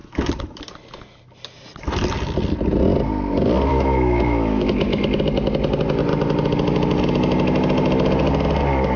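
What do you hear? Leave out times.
A few knocks.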